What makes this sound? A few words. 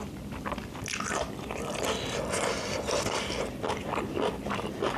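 chewing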